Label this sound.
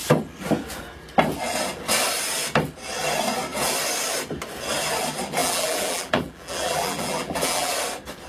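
hand plane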